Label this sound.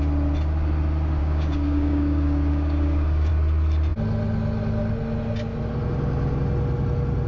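engine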